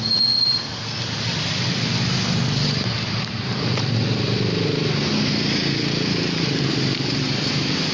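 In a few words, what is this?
vehicle engine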